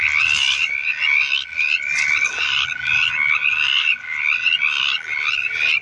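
A chorus of mountain chorus frogs calling: many overlapping short rasping calls, each rising in pitch, repeating several times a second. Beneath them runs a thin steady tone that stops about five and a half seconds in.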